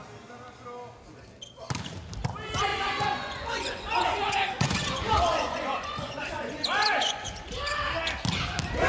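An indoor volleyball rally: after a quieter start, the ball is struck sharply again and again from about one and a half seconds in, with sneakers squeaking on the court and players calling out, echoing in a large hall.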